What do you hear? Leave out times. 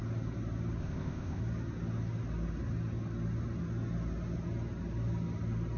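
Boat engine running steadily under way, a loud low drone.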